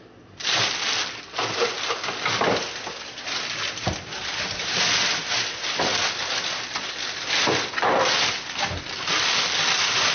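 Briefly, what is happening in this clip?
Packaging crinkling and rustling, with a few light knocks, as the main unit of an ice cream maker is taken out of its box.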